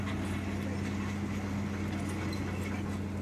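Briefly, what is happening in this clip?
Hitachi hydraulic excavator's diesel engine running steadily as a constant low hum.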